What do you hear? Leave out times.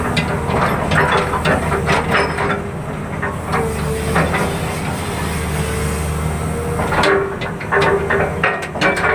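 Caterpillar excavator engine running steadily while its log grapple loads rubberwood logs onto a truck bed, with a wavering whine over the engine and many irregular wooden knocks and clunks as the logs are set down and shifted.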